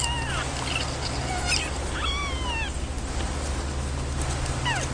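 Two-week-old Siamese kittens mewing while nursing: three short, high-pitched mews that each fall steeply in pitch, near the start, about two seconds in and near the end, over a steady low hum.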